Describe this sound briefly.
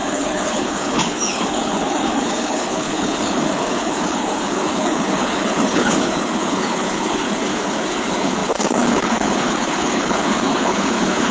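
Keio 7000 series electric train with field-chopper control running and slowly gathering speed: traction motor hum with faint steady whines and wheel-and-rail noise, heard from inside the car. Now and then a sharp knock passes as the wheels cross rail joints.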